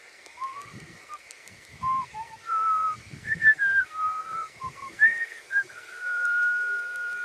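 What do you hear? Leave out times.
A person whistling a tune close by.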